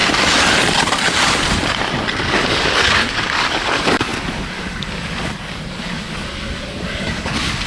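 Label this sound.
skis on snow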